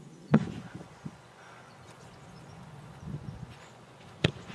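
A kicked Australian rules football landing with a loud, sharp thud about half a second in. A second, smaller sharp knock comes near the end.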